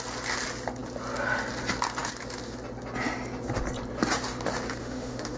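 Raw ground beef being tipped out of its plastic packaging tray into a stainless steel mixing bowl, with irregular crinkling and crushing of the plastic. A steady low hum runs underneath.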